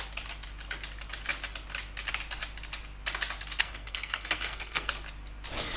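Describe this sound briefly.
Typing on a computer keyboard.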